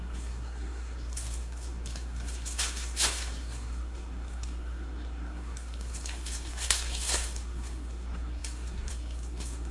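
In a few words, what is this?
card pack wrapper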